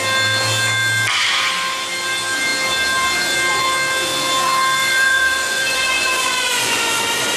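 Electric power tool running with a steady whine, with a brief rush of noise about a second in; its pitch sags and recovers near the end, as a motor does when it takes a load, here cutting wood.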